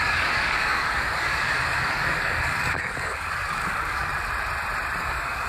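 Steady rushing noise of a vehicle driving slowly on the snow-covered street, easing off gradually, with one sharp click about two and a half seconds in.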